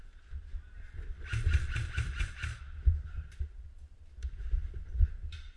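Low rumbling and knocking picked up by a body-worn GoPro as its wearer moves, with a quick run of sharp snaps, about five a second, starting about one and a half seconds in and a few single snaps after.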